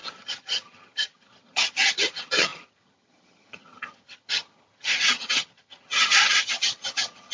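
Watercolour brush dragged dry across Baohong Master's Choice medium-texture paper in short vertical strokes, each stroke a brief scratchy rasp. The strokes come in quick clusters with a short pause in the middle.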